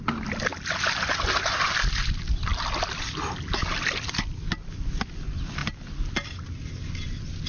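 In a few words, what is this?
water splashing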